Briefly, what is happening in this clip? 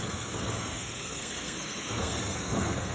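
Ride-on floor scrubber running: a steady rushing of its vacuum and brushes over a low machine hum.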